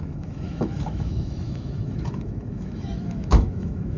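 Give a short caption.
Goats bleating faintly a couple of times over a steady low rumble.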